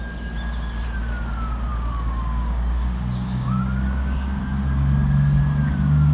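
An emergency-vehicle siren wailing, two slow rising-and-falling cycles, over the low rumble of an approaching train whose engine hum grows louder from about halfway through.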